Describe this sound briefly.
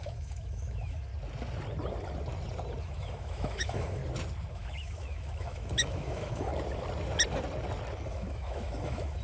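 Water sloshing and splashing as African elephants wade and elephant calves wallow and roll in a shallow waterhole.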